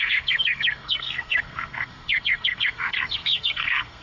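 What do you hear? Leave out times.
A flock of purple martins calling at close range.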